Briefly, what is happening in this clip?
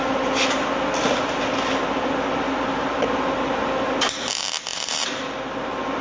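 Electric arc welding of the steel exhaust pipe joints at a replacement flex pipe.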